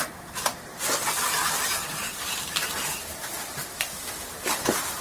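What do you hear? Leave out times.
Scattered light clicks, knocks and rubbing from a cleaning rod with a patch being worked in a rifle barrel during bore cleaning.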